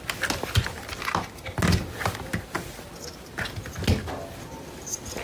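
Typing on a Moonlander mechanical keyboard with Gateron Pro White linear switches and low-profile keycaps: irregular, unhurried keystroke clacks, a few landing harder than the rest.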